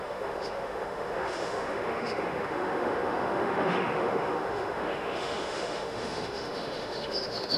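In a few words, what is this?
bird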